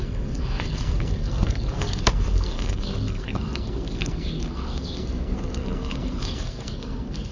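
Cats eating wet cat food from a plate up close: irregular wet chewing and licking smacks, with one sharper click a little over two seconds in.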